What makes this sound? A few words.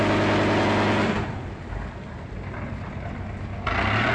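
boat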